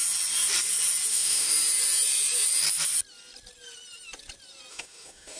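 Angle grinder grinding rusty steel on a car's underbody, a loud harsh hiss that cuts off abruptly about three seconds in. It is followed by much quieter squeaks and clicks.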